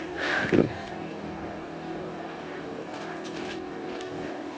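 Handling noise as the CIK TV box's power cable is unplugged and plugged back in: a rustle and a thump about a second in, then a few faint clicks, over a steady low hum.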